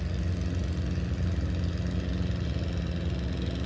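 Antique farm tractor's engine running steadily under load as it pulls a weight-transfer sled, a continuous low drone.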